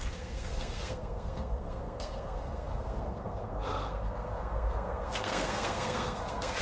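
Sheets of paper rustling as they are handled and sorted, with rustles at the start and again in a couple of bursts near the end, over a low steady rumble.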